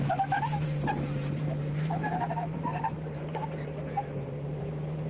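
Jeep Wrangler engine idling with a steady, even low hum.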